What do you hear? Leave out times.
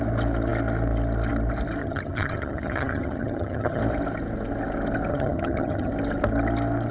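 Radio-controlled bait boat's motor running steadily, heard from on board with water splashing against the hull close by. The low hum dips briefly a few times.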